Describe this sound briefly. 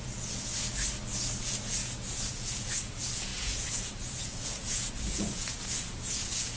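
Hands rubbing and kneading over skin and a cotton tank top during a shoulder-blade massage: soft, irregular rustling and swishing strokes, over a faint steady low hum.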